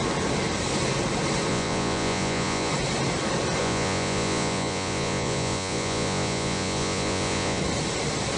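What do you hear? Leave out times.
Cessna 172's piston engine and propeller running steadily with airflow noise, heard from inside the cockpit, power back for the landing approach.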